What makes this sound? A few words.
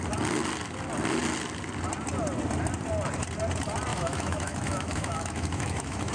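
race car engine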